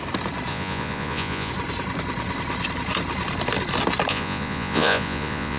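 Small boat motor running steadily at low speed, a low pulsing rumble. A single brief sharp knock about four and a half seconds in.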